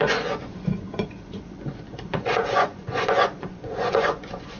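Chef's knife dicing a peeled potato into small cubes on a wooden cutting board: a handful of separate, irregularly spaced knife strikes against the board.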